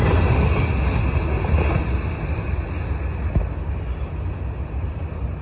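Freight train boxcars rolling away on the rails, a low rumble with wheel noise that fades steadily as the tail end recedes.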